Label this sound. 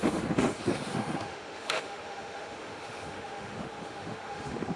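wind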